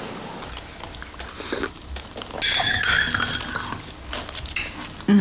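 Light clinks and taps of a china teacup and saucer on a table, with a short, higher-pitched burst about two and a half seconds in and a brief low vocal sound falling in pitch near the end.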